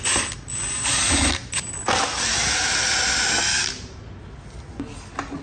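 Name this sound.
power tool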